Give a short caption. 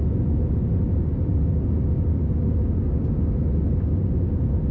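Jet airliner cabin noise in flight: the steady low noise of the engines and airflow heard from a window seat, with a faint steady hum running through it.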